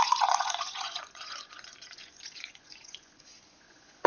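Uncarbonated iced tea poured from a large aluminium can into a glass mug: a splashing stream that is loudest in the first second, then tapers off into a few scattered drips.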